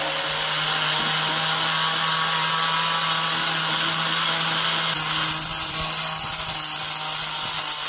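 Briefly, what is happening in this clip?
High-speed electric rotary tool whining as its small burr grinds the dimpled steel of an axe head, its pitch shifting abruptly a few times.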